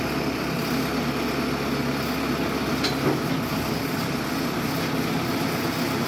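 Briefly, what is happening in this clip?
Crawler-mounted water-well drilling rig's engine running steadily at idle.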